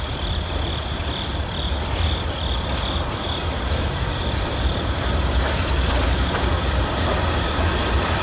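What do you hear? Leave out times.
Approaching CSX freight train's diesel locomotive, a low steady rumble that grows gradually louder as it nears.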